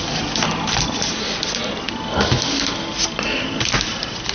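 Foil trading-card packets being handled and set down on a table while being sorted: faint, irregular crinkles and light taps, with a couple of slightly louder taps about a second in and near the end.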